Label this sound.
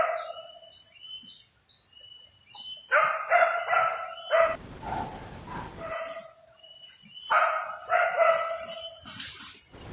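dog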